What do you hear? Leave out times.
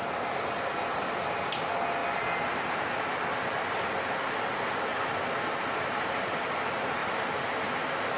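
Steady cabin noise inside a public bus on the move: engine, road and air-conditioning noise together.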